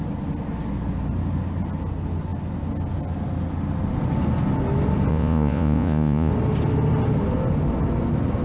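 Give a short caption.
Heard from inside a 1999 MAN NG312 articulated city bus: its six-cylinder diesel runs steadily at low revs.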